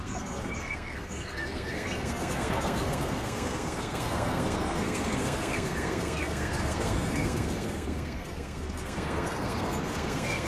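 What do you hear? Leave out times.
Outdoor nature ambience.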